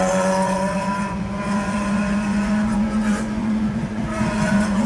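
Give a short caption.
Honda Civic engine heard from inside the cabin under hard acceleration: the revs climb steadily for long stretches.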